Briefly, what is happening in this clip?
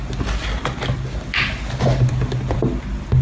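A handful of light clicks and soft knocks from handling a plastic bottle of liquid detergent as it is uncapped and tipped over a bowl.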